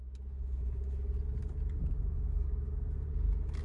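Interior driving noise of a 2006 Audi A4 with a turbocharged four-cylinder engine: engine and road rumble heard from the cabin, getting louder over the first second, then steady, with a short click near the end. The engine is running normally after its cylinder head was rebuilt with new valves and a new timing belt.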